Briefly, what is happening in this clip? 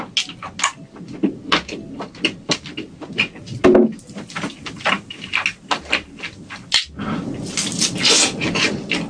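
Close-miked chewing and wet mouth sounds of a person eating large grilled tiger prawns, a rapid run of smacks and clicks.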